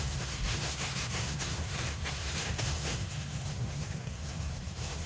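Quick repeated scratchy rubbing strokes, densest for the first three seconds and then sparser, over a steady low hum.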